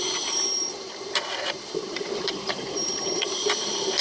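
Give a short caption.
A scuba diver's regulator breathing, heard underwater: an inhale hiss with sharp clicks.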